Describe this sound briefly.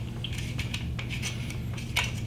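Light metallic ticks and clicks of a hand tool turning the two small screws that hold the fan duct cover on a 3D printer extruder, with a few sharper clicks standing out, over a steady low hum.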